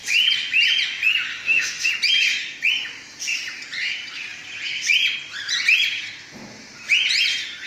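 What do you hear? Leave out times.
Cockatiels calling.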